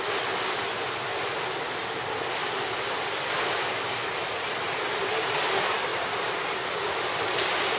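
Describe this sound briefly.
Continuous splashing and churning of pool water from swimmers kicking and stroking freestyle, a steady wash of noise with no breaks.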